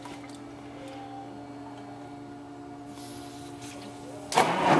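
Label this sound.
boat engine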